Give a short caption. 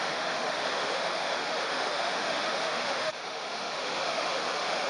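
Torrential cloudburst rain pouring onto flooded pavement and standing water: a loud, dense, steady hiss of splashing drops.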